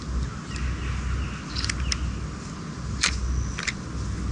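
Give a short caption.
Small spinning reel and fishing line being handled to sort out a line problem.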